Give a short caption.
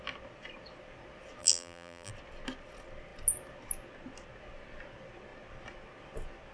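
Small case parts and hardware being handled and fitted together during hand assembly of a PC case.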